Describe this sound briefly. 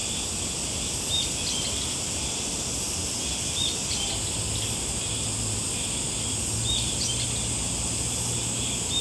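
Summer insect chorus: a steady high-pitched drone.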